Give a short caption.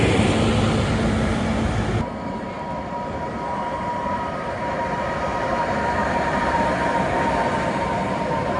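Tatra KT4D tram running past on street track, its motor whine fading as it moves away.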